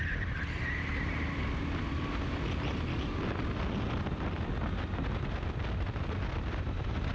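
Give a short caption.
Rental kart's air-cooled single-cylinder engine running hard at racing speed, with heavy wind noise buffeting the onboard camera.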